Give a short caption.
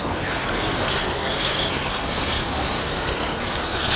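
Forest ambience.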